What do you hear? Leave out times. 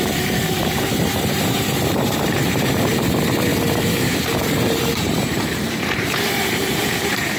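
Razor MX650 electric dirt bike ridden over gravel: its electric motor and chain drive whine steadily under the rumble of the tyres and wind on the microphone.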